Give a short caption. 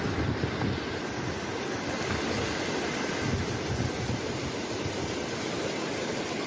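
Water rushing steadily over travertine rock ledges in small cascades.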